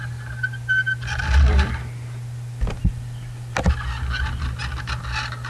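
Plastic toy car and boat trailer pushed by hand across a table top: small wheels rolling and scraping, with a few sharp knocks, over a steady low hum.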